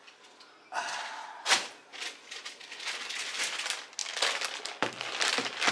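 Clear plastic bag crinkling and rustling as the sneakers inside it are handled. It starts about half a second in, with one sharper crackle shortly after.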